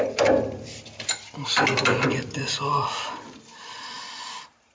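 Pipe wrench clicking and scraping on a seized steel fitting on a heating-oil tank's oil line, with irregular metal-on-metal clicks and grating. The sound stops abruptly near the end.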